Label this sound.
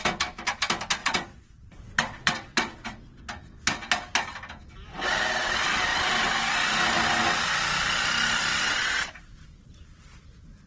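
cordless drill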